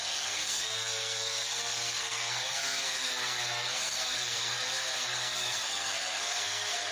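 Petrol cut-off saw (power cutter) running under load as its blade cuts into a wall, the engine note wavering up and down under a loud, continuous grinding hiss.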